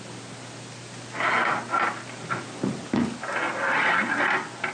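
Small ball rolling and clicking along the plastic track inside a Perplexus Epic maze sphere as it is tilted: two spells of light rattling, about one and a half seconds in and again near the end, with a few single clicks between.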